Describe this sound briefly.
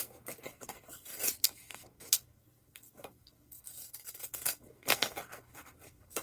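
Wavy-edge craft scissors snipping through paper card in a run of short, crisp cuts, irregularly spaced with brief pauses between.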